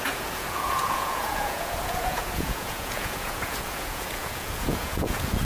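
Wind buffeting a handheld camera's microphone in low rumbling gusts near the end, over a steady low outdoor rumble.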